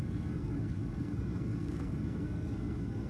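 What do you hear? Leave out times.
Airliner cabin noise as the plane speeds down the runway: a steady, deep rumble of engines and wheels, with a faint steady whine above it.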